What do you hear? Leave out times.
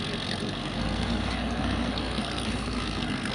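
Caterpillar crawler excavator's diesel engine running steadily under hydraulic load as it digs soil and swings it to a dump truck, with the truck's engine idling.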